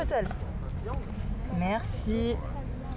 Brussels, Place de Moscou, Real Democracy Now Camp
The lawn becomes a garden.
Saint-Gilles, Belgium, 2 June 2011